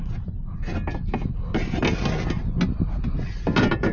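Irregular clicks and knocks of fishing gear being handled in a kayak, with a brief scraping rustle about two seconds in.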